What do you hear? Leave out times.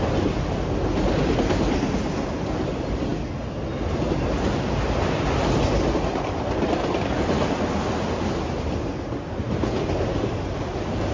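Freight train of autorack cars rolling past close by: a steady rumble of steel wheels on rail, with a repeated clatter of wheels over rail joints.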